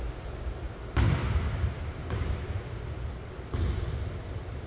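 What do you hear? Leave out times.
Basketball bouncing on a hardwood gym floor: a dozen or so sharp bounces and knocks that ring out in the large hall.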